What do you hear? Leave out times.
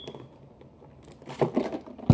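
Close-up eating sounds of boiled snow crab legs being handled and cracked open: scattered shell crackles.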